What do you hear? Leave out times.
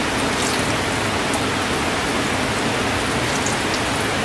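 Steady rain falling, an even hiss with scattered faint drop ticks.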